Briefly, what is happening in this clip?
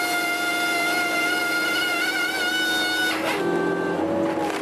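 Crane-mounted hydraulic firewood processor head working a log.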